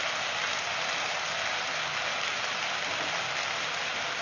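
Chopped water spinach frying in a little mustard oil in a pan: a steady sizzle.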